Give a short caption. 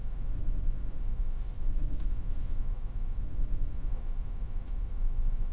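Low, uneven rumble of background noise that swells and fades throughout, with a few faint clicks scattered through it.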